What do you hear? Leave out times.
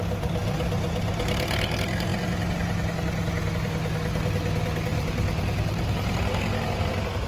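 Several vintage farm tractor engines running at low revs as a slow line of tractors passes close by: a steady, continuous engine rumble.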